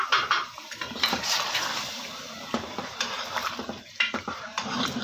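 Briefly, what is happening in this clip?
Steel ladle stirring chicken, tomatoes and wet masala in a metal cooking pot, with repeated clinks and scrapes of the ladle against the pot.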